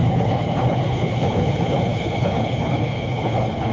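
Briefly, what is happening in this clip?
Guangzhou Metro trains running on elevated track, with wheel rumble and the whine of the traction motors.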